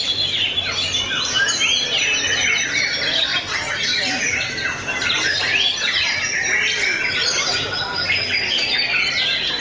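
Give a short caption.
Caged white-rumped shamas (murai batu) singing at once: a dense, unbroken stream of quick whistles, chirps and trills.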